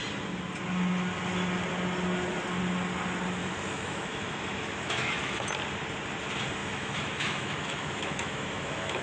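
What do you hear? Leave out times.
Steady din of heavy construction machinery running.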